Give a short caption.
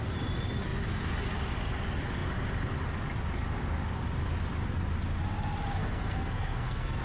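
Road traffic: auto-rickshaws, motorcycles and cars passing on the street, a steady low rumble of engines and tyres.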